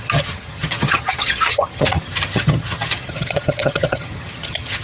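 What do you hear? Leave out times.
Kitchen handling sounds: irregular clinks and knocks of a wire whisk against a glass mixing bowl of batter and of a crepe maker and bowls being set down on a wooden board.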